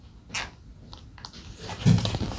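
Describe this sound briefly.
Hands handling small pieces of cardboard and a hot glue gun set down on cardboard: a few short crunchy scraping and rustling sounds.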